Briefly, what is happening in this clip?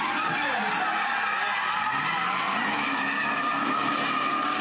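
BMW E30 drift cars sliding sideways with continuous tyre squeal that wavers in pitch, and engines revving up and down underneath.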